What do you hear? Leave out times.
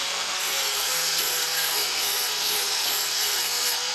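Angle grinder with a flap disc grinding and smoothing a steel spacer ring.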